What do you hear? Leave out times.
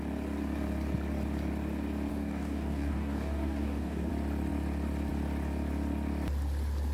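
A small motorboat's engine running steadily under way, a loud low drone.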